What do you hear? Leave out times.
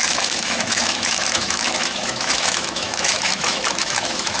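A plastic lining crinkles and rustles, with many small irregular clicks, as cooked rice is pressed down into a plastic-lined tin mould by hand and with a metal spoon.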